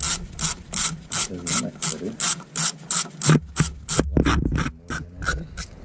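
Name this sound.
ratchet wrench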